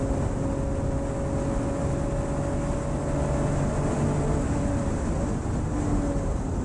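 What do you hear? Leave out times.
The 1967 Porsche 911S 2.0's air-cooled flat-six running hard at racing revs, heard from inside the car.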